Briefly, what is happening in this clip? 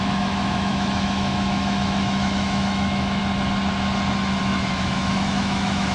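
Large engine of harvest machinery running steadily at a constant speed.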